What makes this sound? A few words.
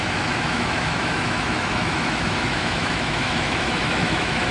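excavator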